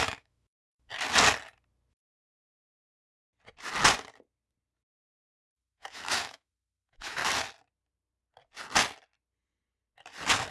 Sound effects > Objects / House appliances
reese's pieces candy movement shake 01032026
recording of recess peanuts movement in a box sounds. they can work well for gravel or rock impact sounds.
sweet, chew, reese, peanuts, moving, movement, candy, shaked, waggle, reeses, shaking, coco, choco, delicious, chocolate, foley, sweets